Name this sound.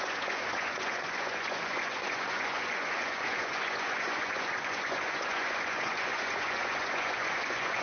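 applause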